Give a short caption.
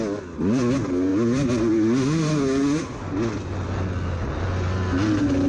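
Enduro dirt bike engine on the trail, revving up and down over and over with constant throttle changes.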